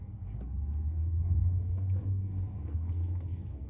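Steady low hum of an idling vehicle engine heard from inside the cab, with a few faint ticks over it.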